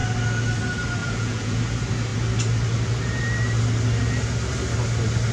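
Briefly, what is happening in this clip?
Steady low hum over an even background hiss.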